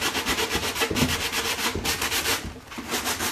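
Hand sanding with a medium-grit sand pad, rubbing over the edges of a painted wooden door to distress the fresh paint. The strokes are quick, even and back-and-forth, with a short pause about two and a half seconds in.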